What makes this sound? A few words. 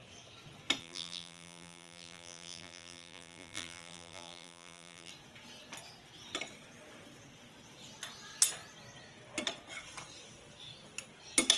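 cooking utensils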